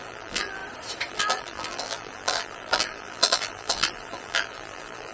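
A series of about a dozen irregular sharp clicks and knocks over a few seconds, a few with a brief ring after them, over a steady background hiss.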